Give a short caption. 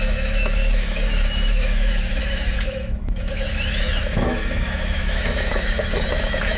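Electric drive motors of a small tracked, tethered tunnel-inspection robot whining steadily as it crawls through a pipe. The whine stops briefly a few times and climbs in pitch as it starts off again.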